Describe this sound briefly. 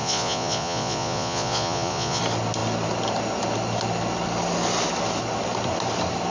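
Irregular light clicks and taps of a 10 mm socket being turned by hand on the steering-wheel airbag's retaining bolt, over a steady low hum.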